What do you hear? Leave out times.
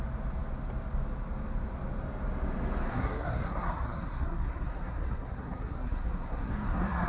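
Road and engine noise inside a moving car's cabin: a steady low rumble while driving in slow traffic.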